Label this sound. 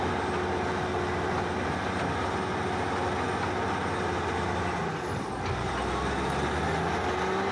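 wheel loader engine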